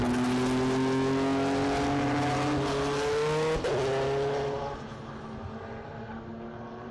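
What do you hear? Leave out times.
Chevrolet Corvette GT race car's V8 engine at full throttle.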